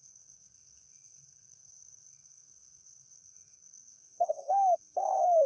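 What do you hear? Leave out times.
Spotted dove (tekukur) cooing: six short phrases of a few low coos each.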